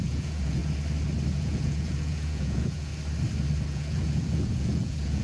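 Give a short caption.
Boat engine running steadily under way, a low even drone.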